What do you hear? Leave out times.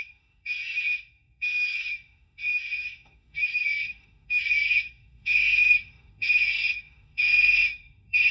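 Fire alarm horn/strobe sounding in pulses of a high horn tone.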